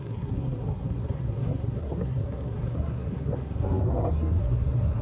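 Wind buffeting the microphone of a moving motorcycle over the low rumble of the bike on a dirt road, with a louder gust about three and a half seconds in.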